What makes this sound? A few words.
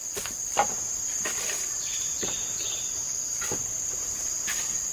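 insects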